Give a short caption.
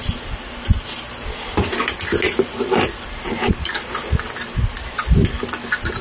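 Irregular light clicks and taps of a circuit board, its ribbon cable and tools being handled against the opened LED TV's plastic and metal housing.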